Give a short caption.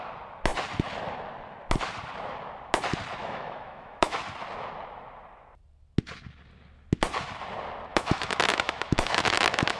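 A 20-shot, 200-gram consumer firework cake firing.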